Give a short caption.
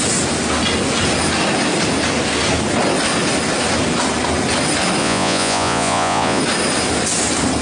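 Gabion basket wire-weaving machinery running steadily, a continuous loud mechanical noise.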